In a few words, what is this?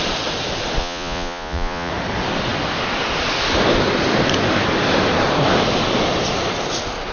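ocean waves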